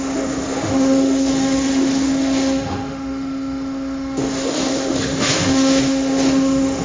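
Flow waterjet cutting a gasket sheet: the high-pressure jet hisses over a steady machine hum. The hiss cuts out about three seconds in, returns about a second and a half later and drops away again near the end, as the jet switches between cuts.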